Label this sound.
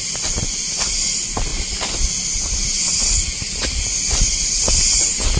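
insects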